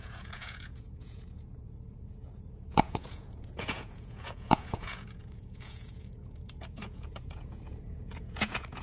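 A handful of sharp knocks and clacks as corn bait is shaken and scattered from a plastic bucket, the two loudest about two and a half and four and a half seconds in and a smaller one near the end, over a steady low rumble.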